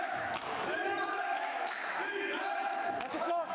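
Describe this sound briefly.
Live court sound of an indoor basketball game, echoing in a large gym: the ball bouncing on the hardwood, sneakers squeaking in short chirps, and players' voices calling out.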